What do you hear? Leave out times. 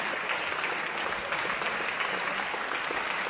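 Audience applauding steadily: dense, continuous clapping with no letup.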